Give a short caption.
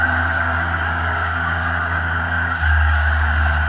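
Engine-driven homemade band sawmill running, its blade cutting through a log.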